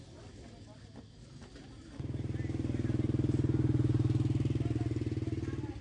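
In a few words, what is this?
motorcycle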